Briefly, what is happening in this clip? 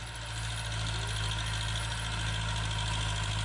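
Farm tractor's diesel engine running steadily under load while it pulls a cultivator through soil, a continuous low drone.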